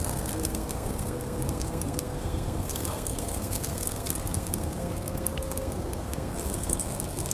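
Steady crackling and light sizzling from the hot Big Green Egg ceramic charcoal grill, with many small sharp ticks throughout, as melted butter is brushed onto the pizza crust on the 450-degree pizza stone.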